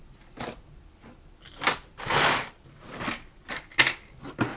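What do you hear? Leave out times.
Small items being picked up and set down on a hard desktop: a series of light clicks and taps.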